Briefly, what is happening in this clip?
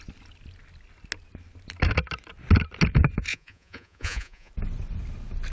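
Water splashing and lapping against a moving kayak's hull.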